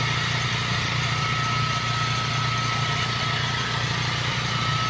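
Portable generator's engine running steadily, a constant drone with a thin steady whine above it.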